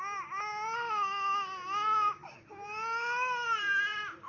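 A young child crying hard in a run of high-pitched wails: two short ones at the start, then two long drawn-out cries of nearly two seconds each, and a shorter one near the end.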